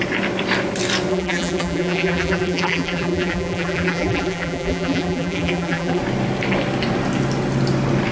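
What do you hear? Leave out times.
A person chewing a mouthful of noodles mixed with pickled gherkin, close to the microphone: soft wet clicks and small crunches, faint throughout, over a steady low hum.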